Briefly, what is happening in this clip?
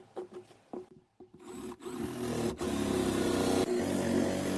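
Electric drill with a spade bit boring into a block of wood, the motor running steadily as the bit cuts.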